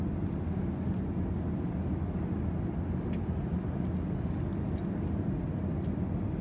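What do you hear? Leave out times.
Boeing 737-800 cabin noise in flight: a steady rumble from the engines and rushing air.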